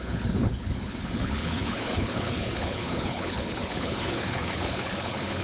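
Roller starter spinning the rear wheel of a Triumph-engined sprint bike, turning the engine over without it firing: there is no spark, so the engine is only being turned to get oil round it. A steady rushing noise that builds a little over the first couple of seconds.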